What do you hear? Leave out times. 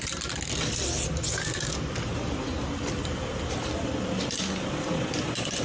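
Metal mixing ball rattling inside an aerosol spray-paint can as it is shaken, in several short bursts.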